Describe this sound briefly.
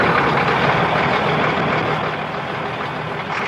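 A motor vehicle engine starting with a sudden jolt and running loudly.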